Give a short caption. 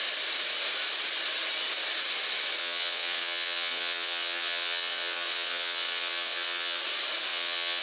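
Steady rushing noise of an electric blower motor running without a break, with a couple of small knocks.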